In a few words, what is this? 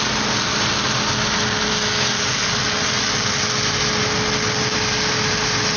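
combine harvester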